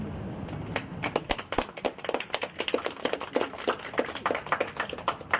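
A small audience clapping, starting about half a second in and stopping just before the end.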